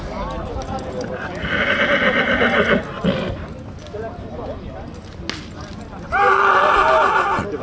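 A horse whinnying twice: a long call about one and a half seconds in, and another starting near the end. Both stand out above the background.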